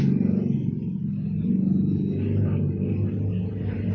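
Low, steady hum of a running motor, with a single click just after the start.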